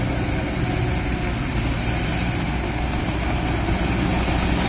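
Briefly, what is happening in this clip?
Kubota MU5502 4WD tractor's diesel engine running steadily under load as it drives a rotary tiller through wet paddy mud, growing louder as it comes closer.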